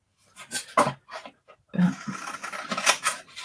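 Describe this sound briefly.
Paper and small crafting tools being handled: scattered rustles, scrapes and light clicks.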